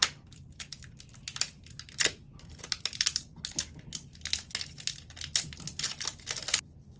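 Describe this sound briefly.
Plastic skincare bottles and caps being handled at a sink.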